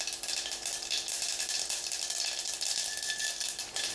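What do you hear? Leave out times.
Mustard seeds and urad dal crackling in hot oil in a stainless steel pot, a dense steady crackle: the tempering for a South Indian kuzhambu.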